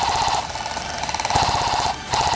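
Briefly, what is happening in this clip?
Electric airsoft rifle (AEG) firing on full auto in a string of short bursts, about ten in all, each a rapid mechanical rattle with a motor whine, broken by brief pauses.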